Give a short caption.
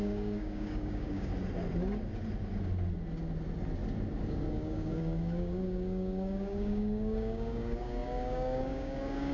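Mazda RX-8's two-rotor Wankel rotary engine at racing speed on track. It climbs in pitch under hard acceleration, drops sharply at gear changes, and falls when slowing for corners, over wind and road noise.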